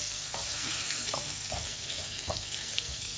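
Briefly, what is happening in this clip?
Butter melting and sizzling in a hot frying pan, with scattered clicks and scrapes as a silicone spatula pushes it around.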